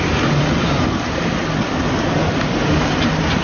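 Watercraft engine running with a low hum that comes and goes, over wind on the microphone and waves breaking.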